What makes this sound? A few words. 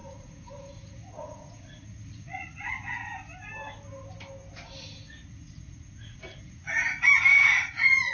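rooster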